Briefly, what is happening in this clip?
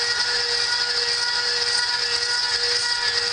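CNC router spindle with its cutter milling a slot in 5 mm aluminium plate.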